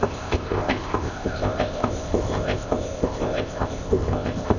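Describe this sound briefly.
Vertical twin-cylinder reversing steam engine running on compressed air: a steady, quick clatter of exhaust beats and valve gear.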